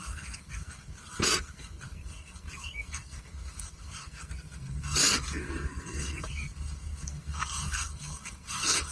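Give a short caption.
A woman crying quietly.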